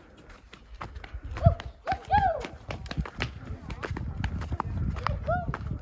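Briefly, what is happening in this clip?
Footsteps scuffing and tapping on bare sandstone slickrock at a quick walk.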